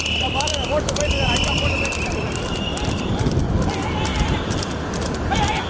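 Hooves of a racing horse pulling a two-wheeled sulky cart clip-clopping fast on asphalt, with people shouting over it.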